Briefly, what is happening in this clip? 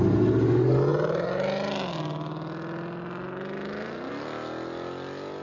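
Ford Mustang GT's 5.0-litre Coyote V8, straight-piped with an X-pipe, revved from idle.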